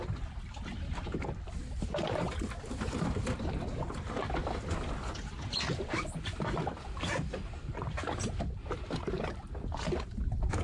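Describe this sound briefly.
Fishing boat drifting on a calm sea: a low steady rumble with irregular knocks, creaks and small splashes of water against the hull.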